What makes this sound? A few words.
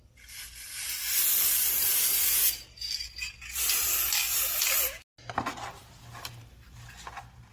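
spray can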